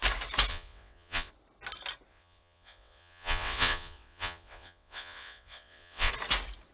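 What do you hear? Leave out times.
Wooden rigid-heddle loom clacking as the heddle is shifted between its up and down positions and beaten against the woven cloth, with a stick shuttle passed through the shed.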